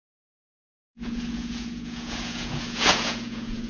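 Dead silence for about the first second, then quiet indoor room tone with a steady low electrical hum, and a brief soft noise about three seconds in.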